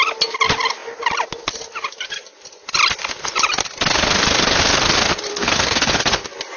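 Hand work on Model A front spring and axle hardware: scattered clicks early on, a burst of rubbing and scraping about halfway through, then a run of quick metal clicks as nuts are started.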